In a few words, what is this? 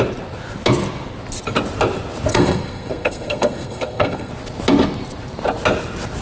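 ratchet wrench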